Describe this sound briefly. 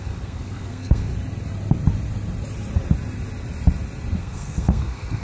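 Aerial fireworks shells bursting.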